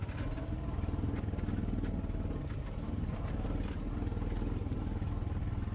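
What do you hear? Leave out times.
Honda Pioneer 520 side-by-side's single-cylinder engine running steadily, with light rattles and clicks over it.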